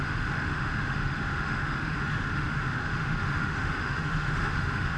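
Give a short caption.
Honda CBR125 motorcycle's 125 cc single-cylinder engine running at road speed with a steady rush of wind, growing slowly louder over the stretch.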